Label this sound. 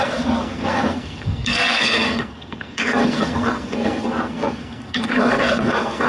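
stirring spatula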